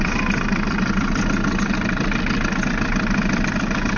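Small outboard kicker motor idling steadily at low trolling speed.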